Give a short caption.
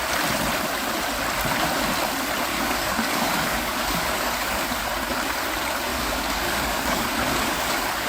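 Shallow river water running and rippling over stones, a steady, even rush.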